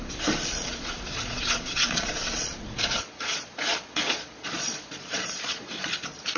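Silicone spatula stirring dry granulated sugar and cocoa powder in a stainless steel saucepan: a gritty scraping of sugar crystals against the pot in repeated strokes, with a louder stroke near the end.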